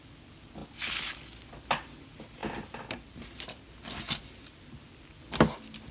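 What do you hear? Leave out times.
Scattered light taps, clicks and clinks of painting tools handled on a table.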